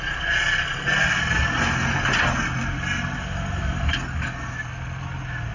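Lifted off-road truck's engine running at low revs as the truck crawls down a steep dirt slope, swelling a little about a second in, with a few sharp knocks from the tyres and suspension on the rocky ground.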